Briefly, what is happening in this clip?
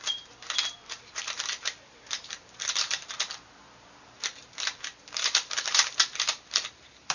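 A plastic 3x3 speedcube, the Rubik's Speed Cube made by GAN, being turned fast in a timed solve.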